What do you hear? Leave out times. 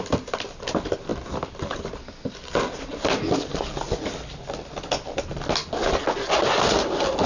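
Action-figure packaging being handled and pulled apart: irregular crinkling rustles and sharp plastic clicks.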